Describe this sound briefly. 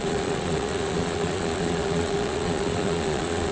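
Suburban electric multiple-unit train standing at the platform, its onboard equipment giving a steady, even hum.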